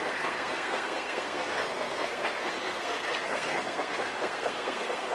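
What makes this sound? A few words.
freight train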